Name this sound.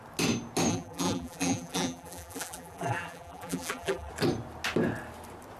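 hammer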